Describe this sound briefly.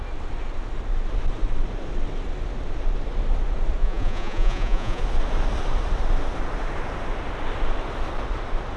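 Ocean waves breaking in a steady wash of surf, with wind buffeting the microphone in a deep, gusting rumble.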